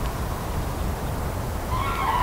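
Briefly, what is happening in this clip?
A bird calling.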